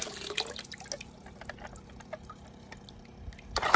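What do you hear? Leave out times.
Small toy cars splashing into water several times, with trickling and dripping water between the splashes.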